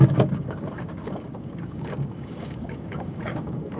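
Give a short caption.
Knocks, clicks and handling noise in a small fishing boat over a steady low background.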